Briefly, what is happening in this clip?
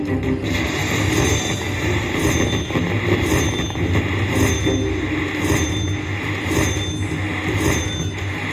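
Bao Zhu Zhao Fu slot machine's win count-up sound as the WINNER! meter tallies the feature award.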